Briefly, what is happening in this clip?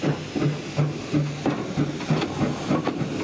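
Small saddle-tank steam locomotive working slowly past.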